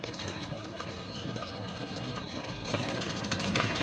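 Small engine of a three-wheeler auto-rickshaw running steadily, growing louder toward the end.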